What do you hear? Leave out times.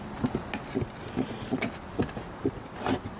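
Small metal parts of a VW rear disc brake caliper clicking and tapping as the pads and springs are fitted together by hand on a wooden table.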